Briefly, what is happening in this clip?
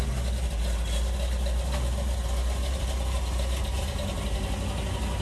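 Car engine idling with a deep, steady rumble, from the Chevrolet Chevelle Laguna S-3 it sits beside.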